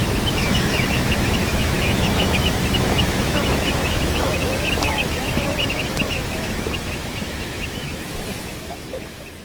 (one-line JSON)
{"title": "workum: bird sanctuary - the city, the country & me: wind-blown reed", "date": "2013-06-25 16:03:00", "description": "reed bends in the wind, singing and crying birds\nthe city, the country & me: june 25, 2013", "latitude": "52.97", "longitude": "5.41", "timezone": "Europe/Amsterdam"}